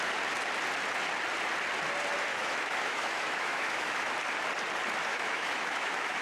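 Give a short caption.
A large crowd applauding loudly and steadily, the clapping going on without a break.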